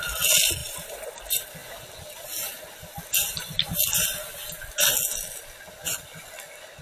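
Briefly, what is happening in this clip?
Water sloshing and bubbling around an SJCAM action camera held underwater, heard as irregular bursts of hiss with a few sharp clicks.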